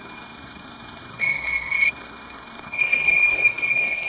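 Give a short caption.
Small hand bell ringing.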